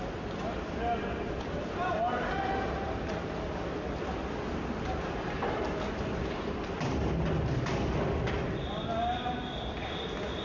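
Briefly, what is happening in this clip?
Indoor swimming-pool race ambience: indistinct shouting from the pool deck over a steady wash of splashing water.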